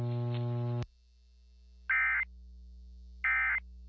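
A loud steady low buzz cuts off about a second in. Two short bursts of shrill warbling data tone follow, about 1.3 seconds apart. They are the Emergency Alert System end-of-message signal that closes a broadcast Severe Thunderstorm Warning.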